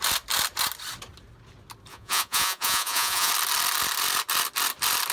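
Cordless impact wrench running in short trigger pulls, then in a longer run from about two seconds in with a few brief breaks, as it loosens the rocker-rack bolts on a Volvo D13 diesel engine.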